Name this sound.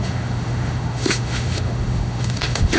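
slime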